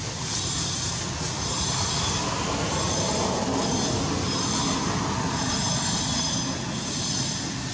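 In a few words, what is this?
background noise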